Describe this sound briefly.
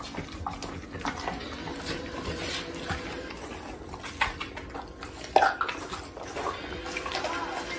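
Pit bull-type dog chewing raw chicken.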